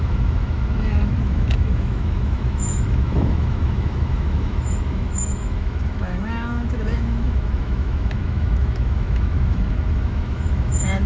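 Car engine and road noise heard from inside the cabin while driving: a loud, steady low rumble.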